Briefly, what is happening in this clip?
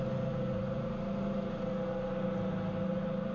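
Tractor-driven vertical-auger feed mixer wagon running steadily, its auger mixing a load of forage. A constant engine drone with one steady whine held over it.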